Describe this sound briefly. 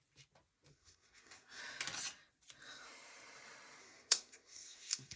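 Hands rustling and pulling a cord as it is tied around a small paper card.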